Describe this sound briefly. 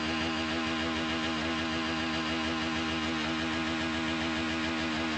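Hero Xtreme 160R's single-cylinder engine running at a steady, held throttle to blow river water out of the exhaust after a deep water crossing.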